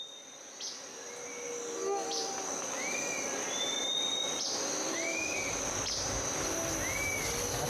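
Rural tropical ambience fading in: a steady high insect trill, with birds calling over it in repeated short arching whistles and brief sharp chirps every second or so.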